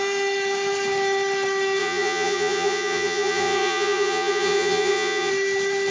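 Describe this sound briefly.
Cordless bagless handheld vacuum cleaner running at full suction: one steady high motor whine over a rush of air as its nozzle picks up dirt and crumbs from a carpeted car floor mat.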